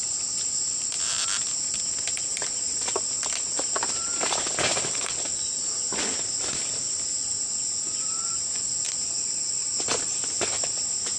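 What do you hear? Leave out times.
Insects drone steadily at a high pitch throughout.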